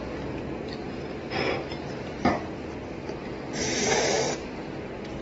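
A person sniffing and breathing hard through the nose and mouth while eating very spicy curry, with a longer hissing breath about three and a half seconds in and a small click before it.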